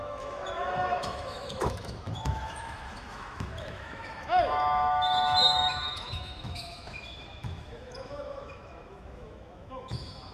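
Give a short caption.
Basketball bouncing on a hardwood court in a large, echoing hall, with players' voices.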